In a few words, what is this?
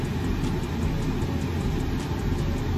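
background noise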